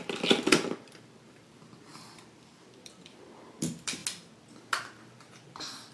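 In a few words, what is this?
toy cars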